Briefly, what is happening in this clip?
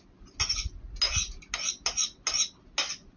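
Metal spoon clinking and scraping against the inside of a deep bowl, in several runs of quick taps as the last of the soup is scooped out.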